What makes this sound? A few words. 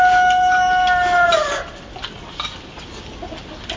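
rooster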